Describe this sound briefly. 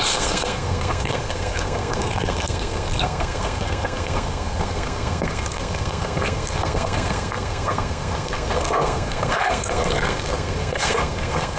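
A person chewing and biting mouthfuls of spicy instant noodles and fried chicken, close to a clip-on microphone.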